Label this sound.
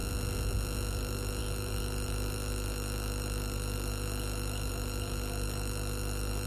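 electrical hum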